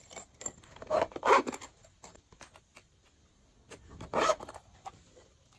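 Hands working slime and makeup, making two short rasping scrapes, one about a second in and one just past four seconds, with light taps and clicks between them.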